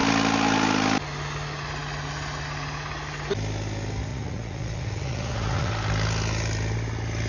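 Vehicle engine running steadily, with sudden changes in its sound about a second in and about three and a half seconds in.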